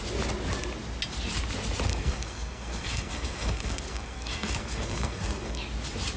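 Crochet hook and cotton yarn being worked stitch after stitch: faint, irregular little clicks and rustles.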